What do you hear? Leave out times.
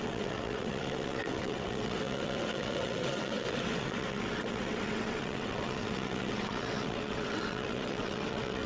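Jeep Renegade's engine working at low speed as it crawls over rock ledges, its note rising and falling as the throttle comes on and off, with a few sharp knocks from the tyres and underbody on rock.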